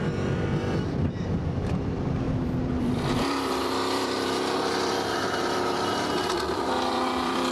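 Supercharged V8 engines of a Chevy SS and a Hellcat Charger running hard side by side, heard from inside one of the cars. The sound changes abruptly about three and a half seconds in to a steady engine note.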